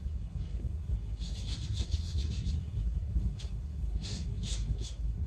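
Pastel pencil scratching on pastel mat paper in short, light strokes that draw fine fur lines: a faint scratchy sound, with a quick run of strokes about one and a half seconds in and a few single strokes later.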